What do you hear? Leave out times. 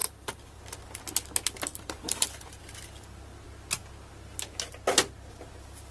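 Irregular plastic clicks and rattles of small N-gauge model train cars being pried out of a clear plastic blister tray and set down on a table.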